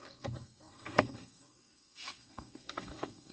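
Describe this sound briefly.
Hands handling a woven split-bamboo coop and a plastic bottle: irregular clicks, taps and rustles of bamboo strips and plastic.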